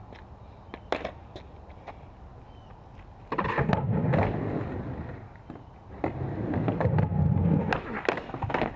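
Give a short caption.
Skateboard wheels rolling over rough concrete in repeated runs, broken by sharp clacks of the board and scraping as it hits and grinds along a wooden pallet ledge. Scattered single clacks of the board fall in the quieter gaps between runs.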